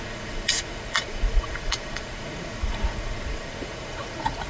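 A Fanta soda can being cracked open by its pull tab: a short fizzy hiss, then a sharp click about a second in and a smaller click shortly after. Faint splashes near the end as the soda starts pouring onto ice in a glass mug.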